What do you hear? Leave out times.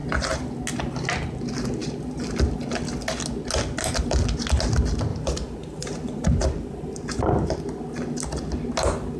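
Homemade slime being stretched, squeezed and pulled off fingers, making irregular sticky clicks and snaps.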